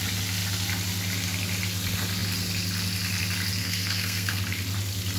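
Pointed gourd (potol) and eggplant slices frying in oil in a pan, a steady even sizzle, over a low steady hum.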